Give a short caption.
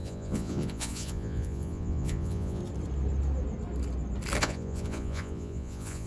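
Clear plastic top layer being peeled off paint protection film on a motorcycle fuel tank, crackling with scattered sharp clicks.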